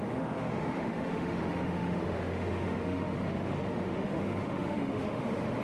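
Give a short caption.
Cabin noise inside a JR Kyushu KiHa 200 diesel railcar under way: a steady running drone from the engine and the wheels on the rails.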